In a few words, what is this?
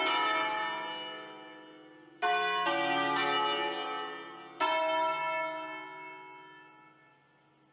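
church bell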